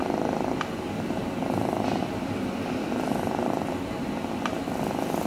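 Ginger kitten purring steadily while being stroked, the purr swelling and easing with each breath about every second and a half. A couple of faint clicks sound in the middle.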